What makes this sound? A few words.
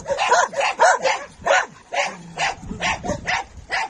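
dog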